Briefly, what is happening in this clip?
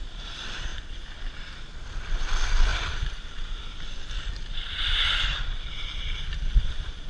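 Skis carving turns on packed snow.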